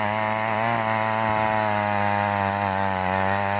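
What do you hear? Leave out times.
Small petrol engine of a mini weeder (power tiller) running hard as its rotating tines churn through loose soil, the engine note sagging briefly several times as the tines take more load.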